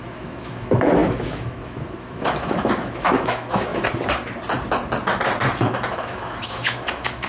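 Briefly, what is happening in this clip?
Small toy balls tossed and skittering across a hardwood floor while kittens scamper and pounce on them: a string of light clicks and knocks.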